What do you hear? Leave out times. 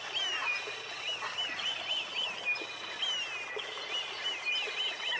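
Eagle calls.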